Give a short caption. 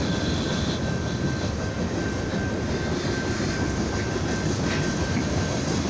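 Freight train cars rolling past at a grade crossing: a steady rumble of steel wheels on the rails.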